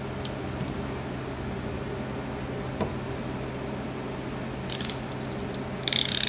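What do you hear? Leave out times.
Utility knife working on grit-coated barley dough rounds.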